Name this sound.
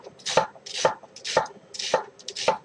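knife chopping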